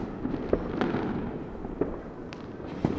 Sound effects > Other
Fuegos artificiales en la distancia. Grabado con Tascam DR-05X / Fireworks in the distance. Recorded with a Tascam DR-05X